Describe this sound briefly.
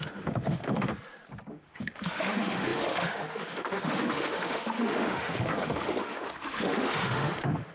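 Kayak paddling: a double-bladed paddle dipping and splashing water in a run of strokes.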